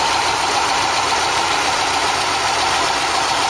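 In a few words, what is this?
car engine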